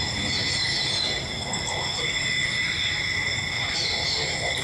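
Steady high chirring of crickets, with the soft pour of a homemade fizzy bougainvillea soda from a plastic bottle into a glass, and a short knock near the end.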